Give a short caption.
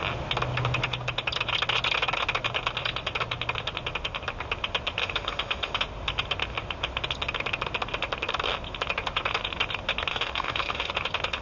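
Japanese house bat (Pipistrellus abramus) echolocation calls made audible by a bat detector: a fast, continuous train of dry clicks, like rapid typing.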